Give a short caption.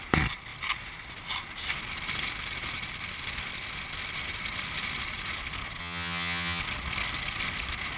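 Land yacht sailing across a dry lake bed.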